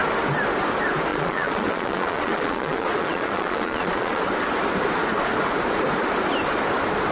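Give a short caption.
Steady rushing outdoor noise at an even level, with a few faint bird chirps over it.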